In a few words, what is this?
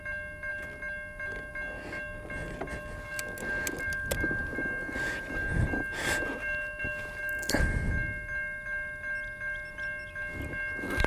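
level crossing bell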